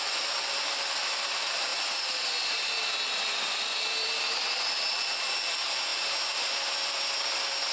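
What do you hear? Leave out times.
Festool Domino joiner running with its dust extractor drawing through the hose while cutting mortises: a steady whine over a rushing noise.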